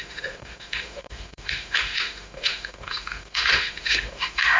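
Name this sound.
rooster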